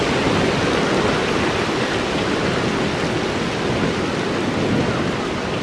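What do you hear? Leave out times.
Steady rushing water from a nature-sounds track of surf and waterfall.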